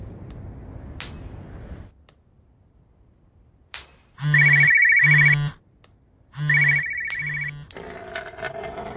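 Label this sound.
phone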